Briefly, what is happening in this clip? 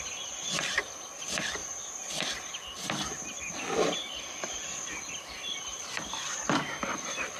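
A knife slicing dragon fruit on a plastic cutting board.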